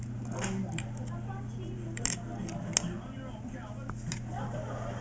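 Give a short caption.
A small dog's teeth clicking and knocking on a stiff yellow toy stick as she grabs at it: scattered light clicks.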